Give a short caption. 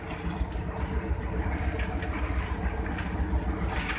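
Steady engine drone and low rumble inside the cab of a PHA-20 diesel-electric locomotive running at speed, with occasional faint knocks.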